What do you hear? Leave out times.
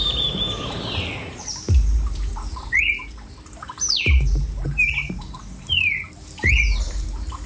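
Kestrels calling at the nest as an adult brings prey to its young: a jumble of squawking calls.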